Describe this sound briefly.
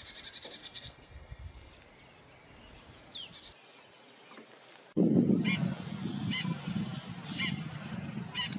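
Songbirds singing and calling in short high chirps and whistles.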